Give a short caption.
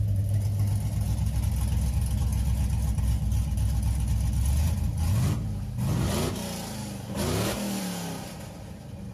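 LSX V8 engine of a 1954 Chevy pickup idling steadily through its exhaust.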